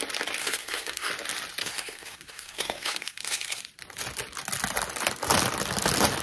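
Small plastic bags of diamond painting drills and a clear plastic packaging sleeve crinkling as they are handled and pushed back into the package. The crackling is irregular and gets busier and a little louder in the second half.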